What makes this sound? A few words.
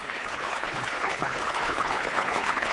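applause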